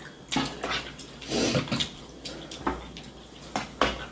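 Close-miked sounds of people eating soup: wet slurping and chewing, with scattered short clicks and taps of spoons and mouths.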